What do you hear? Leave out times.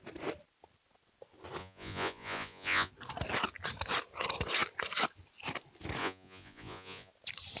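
Soft crunching and chewing of shaved ice, close to a wired earphone microphone held at the mouth.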